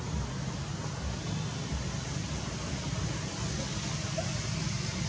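Steady low rumble with an even hiss above it, with a faint short chirp about four seconds in.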